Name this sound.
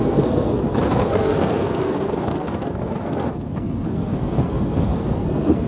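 wind noise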